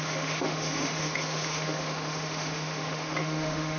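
Coconut milk pouring from a glass jug into a hot pan of fried fish heads and lentils, a splashing, running-liquid sound that dies away about three seconds in. There is one sharp knock about half a second in, and a steady low electrical hum from the cooktop underneath.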